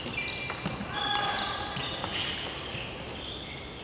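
Sports shoes squeaking and feet landing on an indoor court floor during badminton footwork drills: several short, high squeaks with light footfalls between them.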